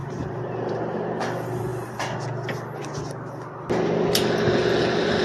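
Dixie Narco 501E vending machine's vend motor switching on abruptly about three and a half seconds in and running with a steady hum during a diagnostic motor test of motor one. Before it starts there are a few light clicks over a low background hum.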